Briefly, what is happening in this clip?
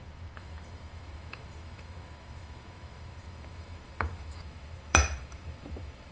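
Light ceramic and glass kitchen handling.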